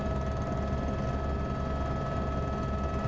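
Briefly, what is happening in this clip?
Helicopter noise heard from inside the cabin: a steady turbine whine of two high tones over a dense low rotor rumble, as the helicopter climbs after takeoff.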